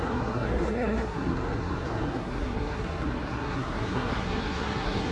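City street ambience: a steady wash of traffic and street noise with faint voices of passers-by.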